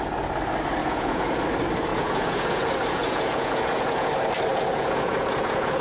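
Tractor diesel engine idling steadily close by.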